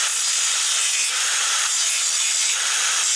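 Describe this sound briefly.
Angle grinder with a thin cut-off disc cutting into the spot welds of a steel car core support, throwing sparks.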